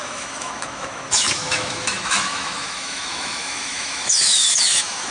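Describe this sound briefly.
Perfume bottle crimping machine cycling.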